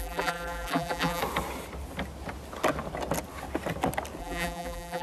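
A laptop power adapter and its cable being unwound and handled: soft rustling with a handful of light plastic clicks and knocks, the sharpest a little past the middle.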